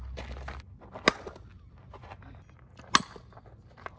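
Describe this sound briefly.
Softball bat hitting softballs off a batting tee.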